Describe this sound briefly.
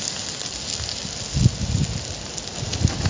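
Chopped garlic, onion and ginger sizzling in hot oil in a wide metal wok, with a metal ladle scraping and clinking against the pan as it stirs.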